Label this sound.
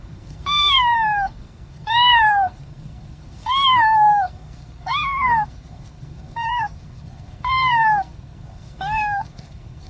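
cat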